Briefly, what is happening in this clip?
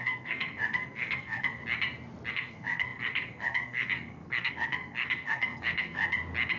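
Frogs calling from the waterfall.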